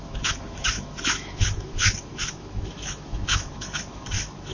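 Whiteboard eraser rubbing back and forth across a whiteboard, wiping off marker writing: a quick run of short rasping strokes, about two to three a second, each with a soft low thump against the board.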